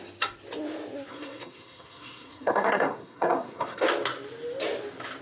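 Tile-setting sounds: a trowel scraping and clinking in tile adhesive, then a few sharp knocks as a rubber mallet taps a plank floor tile down into the adhesive bed.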